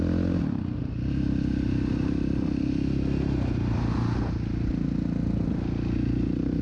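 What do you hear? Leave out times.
Sport quad (ATV) engine running under way, heard from on board. Its pitch rises, falls and dips several times as the throttle changes.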